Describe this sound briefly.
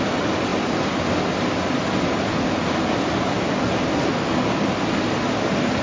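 Small waterfall pouring into a stream: a steady rush of falling water.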